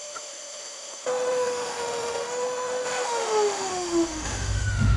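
Table saw motor running with a steady whine that cuts in about a second in. Past the middle it spins down after switch-off, its pitch falling, with a low rumble as it slows.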